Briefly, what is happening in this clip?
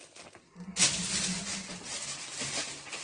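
Plastic grocery packaging rustling and crinkling as wrapped packs are handled.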